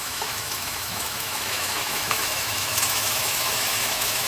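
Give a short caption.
Oil sizzling steadily in a pan of frying dried fish and onions.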